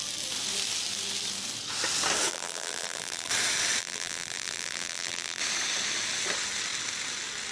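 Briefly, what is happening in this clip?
Croissant dough sizzling on the hot waffle plates of a Cuisinart 5-in-1 Griddler.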